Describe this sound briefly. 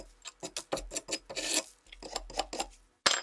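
Hand tools scraping and picking at rust around seized screw heads on an old rusted rifle: rapid runs of short metal scrapes and clicks, broken by brief pauses.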